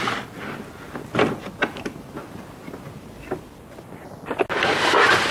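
Plastic Festool Systainer³ tool case being handled: a short scraping slide at the start, a few light clicks and knocks, and a longer scraping rustle near the end.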